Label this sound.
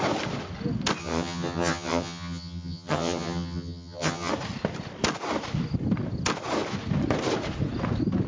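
shotgun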